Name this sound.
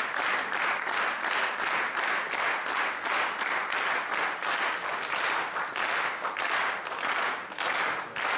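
applause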